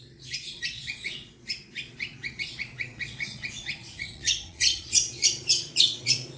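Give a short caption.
Caged kecial kombo (cucak kombo) songbird singing in long runs of rapid, rattling trilled notes, breaking off briefly a few times between runs.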